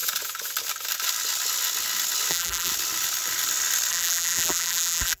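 Two battery-powered Thomas & Friends toy engines' electric motors and plastic gears running flat out as they push against each other, with scattered clicks and rattles. A sharp knock comes about five seconds in, and the whirring cuts off suddenly.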